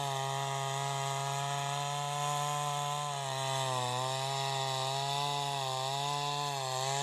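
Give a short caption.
Petrol chainsaw running at high revs without a break while rip-cutting a log lengthwise along the grain. The engine pitch wavers slightly as the load changes.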